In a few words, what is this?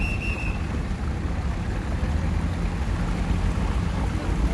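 flooded street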